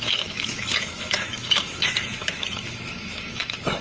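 Light, sharp clicks and ticks at an uneven pace, roughly two or three a second, over a faint background hiss.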